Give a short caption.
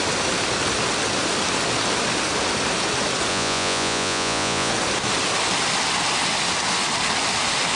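Creek water pouring over stepped rock ledges in small falls and cascades: a steady rushing and splashing.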